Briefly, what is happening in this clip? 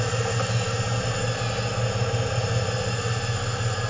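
Fishing boat's engine idling steadily with a deep hum, over a faint wavering whine.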